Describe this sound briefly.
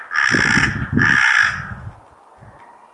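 Hooded crow cawing.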